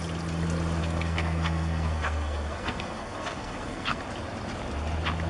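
A low steady engine hum that fades out about two and a half seconds in and comes back about four and a half seconds in, with faint short high ticks scattered through.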